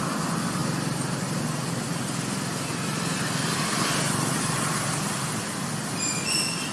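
Steady outdoor background rumble, like distant traffic, with a few short high chirps about six seconds in.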